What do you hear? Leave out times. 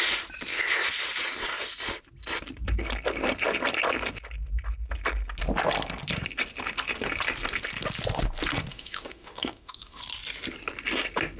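Close-miked eating: jjapaghetti black bean sauce noodles being slurped up and chewed, a dense run of wet clicks and sucking noises with brief pauses between mouthfuls.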